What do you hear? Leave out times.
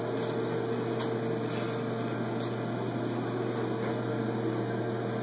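Lochinvar Armor high-efficiency gas water heater fired and running: a steady hum with a low drone and a faint higher tone held throughout.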